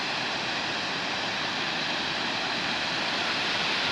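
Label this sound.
river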